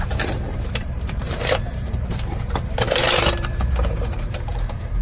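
Hydraulic low-profile floor jack being pumped by its handle as it lifts a car: metallic clicks and clanks, with the loudest rattling clank about two and a half seconds in, over a steady low hum.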